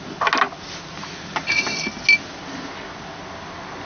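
Small rough opal pieces clicking and clinking against a hard surface and each other as one stone is put down and the next picked up: a sharp cluster of clicks about half a second in, then lighter taps and a short ringing clink near the middle.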